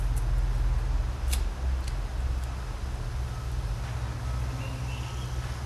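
Steady low outdoor rumble, with a single sharp click about one and a half seconds in.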